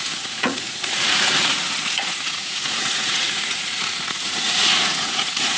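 Beef steaks searing on a grill grate over a wood fire, a steady sizzle of rendering fat. A sharp clack of metal tongs against the grate about half a second in, and a lighter click a little before two and a half seconds.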